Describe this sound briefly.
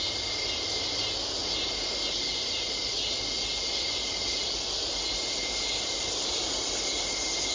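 Forest insects calling.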